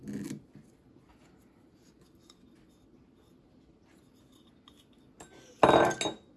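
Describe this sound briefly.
Foil capsule being torn off a whisky bottle's neck.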